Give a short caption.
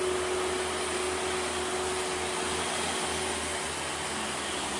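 Heavy diesel truck engines running slowly and steadily on a climb, over a constant hiss of rain and tyres on a wet road.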